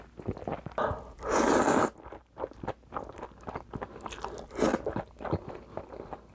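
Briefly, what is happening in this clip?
Close-miked crunching and chewing of a crispy breaded pork cutlet, many quick crisp crunches in a row.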